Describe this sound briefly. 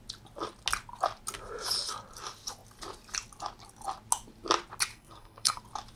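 Close-miked chewing and crunching: a mouthful of raw fermented skate with red pepper paste in a perilla leaf, bitten and chewed with many sharp crunches.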